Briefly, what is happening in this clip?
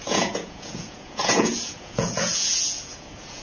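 Scissors cutting stiff brown pattern paper: a quiet start.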